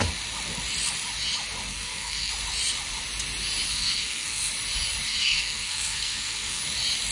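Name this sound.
insects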